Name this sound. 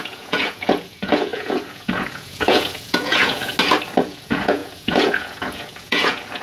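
frying peanuts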